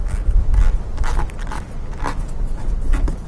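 Hands working cables, corrugated plastic conduit and a temperature-sensor lead at a battery pack: irregular rustling, scraping and small clicks, over a low rumble.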